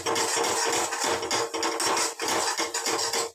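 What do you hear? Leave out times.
Steel spatula scraping and clinking against a kadhai while thick masala is stirred.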